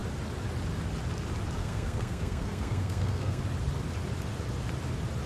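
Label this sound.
rain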